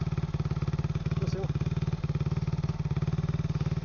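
Enduro motorcycle engine idling close by, a steady fast pulsing beat that holds even throughout.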